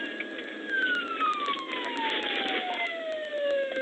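Police car siren on the wail setting: the tone holds high for about a second, then falls slowly over the next three seconds and starts to rise again right at the end.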